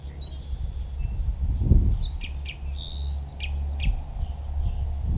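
Wild birds calling: a cluster of short, sharp, high chirps and one higher, drawn-out call about two and a half to four seconds in, with a few fainter chirps around them, over a steady low rumble.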